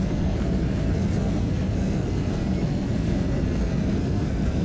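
Airbus A320 cabin noise on approach to landing: a steady, loud low rumble of the engines and rushing air.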